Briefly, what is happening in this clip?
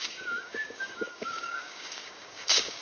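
A person whistling a wandering, gliding tune, over several sharp swishing chops of a machete cutting into bush.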